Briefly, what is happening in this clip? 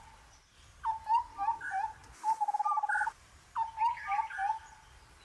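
Indian scimitar babblers calling.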